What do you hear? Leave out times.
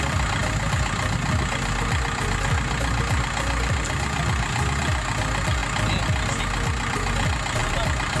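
Tractor engine running steadily at idle.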